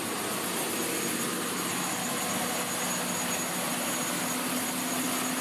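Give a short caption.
Sewer jetter truck running, its engine slowly getting louder.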